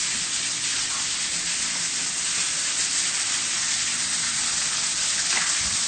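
Steady hiss of running, splashing water.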